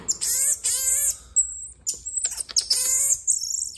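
A marmoset calling: two short bursts of high, quavering chirps, each followed by a thin, very high whistle. The last whistle falls slightly in pitch.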